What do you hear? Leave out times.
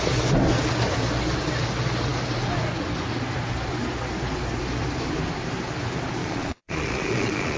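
A spatula stirring a pork menudo stew in a frying pan.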